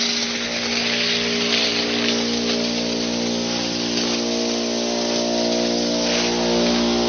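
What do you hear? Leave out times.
Sprinkler head hissing as compressed air and a little water mist blow out of the nearly emptied line, with a small electric air compressor running steadily underneath.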